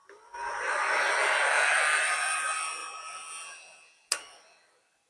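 Two switch clicks, then a heat gun's blower spinning up into a rushing air sound with a thin fan whine. It builds over about a second and then fades away, with another sharp click about four seconds in. This is a heavy load being drawn from a 12 V LiFePO4 battery through an inverter.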